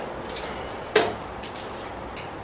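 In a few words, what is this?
drill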